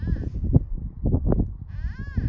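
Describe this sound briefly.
Hands and a red-handled digging trowel breaking up a plug of soil to find a metal-detector target.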